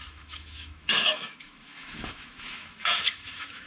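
Metal parts clinking as they are handled on a workbench: two sharp, ringing clinks about two seconds apart, with lighter handling noise between.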